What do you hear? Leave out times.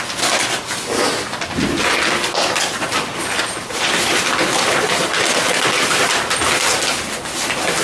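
Loose sheets of paper rustling and crinkling as they are handled and shuffled, a continuous run of short crackles.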